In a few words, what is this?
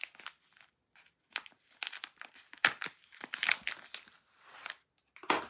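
soap wrapper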